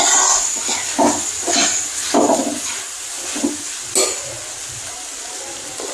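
Metal spoon stirring and scraping sauced fusilli pasta around a metal kadhai, with a light sizzle underneath. A sharp clink of the spoon on the pan comes about four seconds in, after which the strokes stop and only the faint sizzle goes on.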